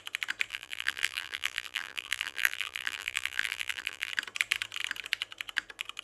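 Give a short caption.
Fast, continuous typing on a Kage SE mechanical keyboard with stock Cherry MX Hyperglide Brown tactile switches, an aluminum plate, O-ring mounting and PBT keycaps.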